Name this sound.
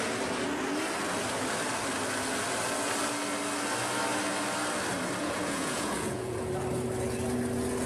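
car engine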